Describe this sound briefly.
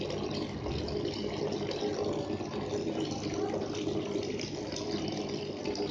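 Homemade indoor waterfall fountain running: thin streams of water falling down its carved channels and splashing steadily into the basin at its base.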